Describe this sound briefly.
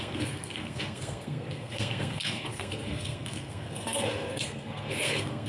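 Eating by hand: fingers mixing and squishing rice with egg curry and dal on a steel plate.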